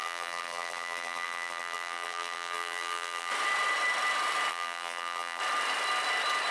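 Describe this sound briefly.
Warning bells of a Dutch automatic half-barrier level crossing ringing steadily, over a constant rumble of rail and road noise.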